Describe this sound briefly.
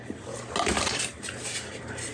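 Scissors snipping through cardboard in irregular cuts.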